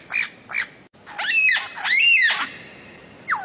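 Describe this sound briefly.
Bird-of-paradise calling.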